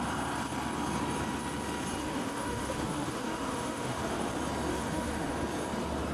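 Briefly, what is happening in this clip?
Jakadofsky 5000 model turbine engine and the tandem rotors of a scale RC Chinook helicopter in low flight: a steady high-pitched turbine whistle over the rushing noise of the rotor blades, the rushing swelling and fading as the helicopter moves about.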